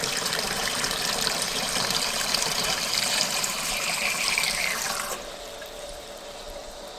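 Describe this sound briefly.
Water from a water heater's drain valve, pushed by mains pressure, gushing out of a garden hose into a plastic bucket and flushing loose sediment from the bottom of the tank.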